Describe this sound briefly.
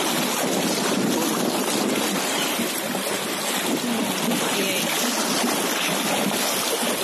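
Fast mountain river water rushing and splashing over shallow rapids around a wooden raft, a steady even rush.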